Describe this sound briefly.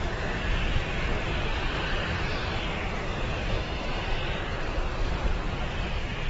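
Steady, distant roar of a Falcon 9 first stage's nine Merlin engines as the rocket climbs away.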